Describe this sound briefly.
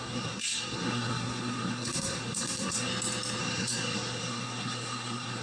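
Handling clicks and light knocks of bidet-attachment parts, the plastic body and a chrome-plated control valve, being turned over in the hands.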